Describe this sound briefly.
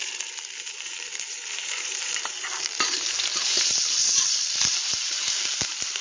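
Shallots and curry leaves sizzling steadily in hot oil in a kadai while a steel ladle stirs them through, with scattered sharp clicks.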